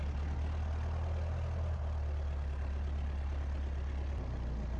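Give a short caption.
De Havilland Chipmunk's piston engine starting: a few faint clicks.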